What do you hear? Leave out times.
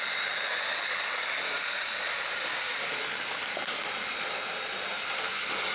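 Hornby Railroad Class 06 OO-gauge model shunter running on sectional track: a steady whirr of its small electric motor and rolling wheels.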